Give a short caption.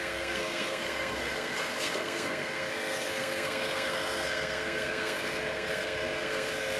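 High-pressure jet washer's pump motor running with a steady hum under the hiss of the water jet.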